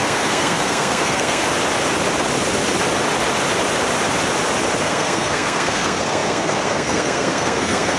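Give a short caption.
Steady rush of wind over the microphone of a camera on a moving motorcycle, with road and engine noise buried under it.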